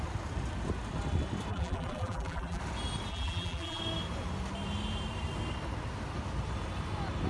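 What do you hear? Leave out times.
Busy street traffic of cars, auto-rickshaws and motorbikes running steadily.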